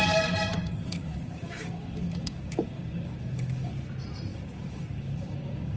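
A sharp metallic clink about a fifth of half a second in, ringing briefly, as the 1KZ-TE engine's pistons and connecting rods are handled and knocked together. A few faint knocks follow over a steady low hum.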